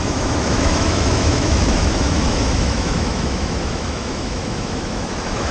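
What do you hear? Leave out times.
Sea surf washing and breaking against the rocks below, with wind buffeting the microphone in a low, uneven rumble.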